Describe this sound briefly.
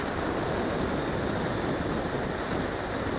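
Airflow and motor noise picked up by the onboard keychain camera of an RC plane in flight.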